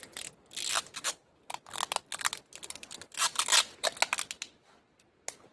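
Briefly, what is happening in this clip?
Sticky tape being ripped off the roll in short, irregular bursts with rustling, as a pair of shorts is taped into a makeshift bag.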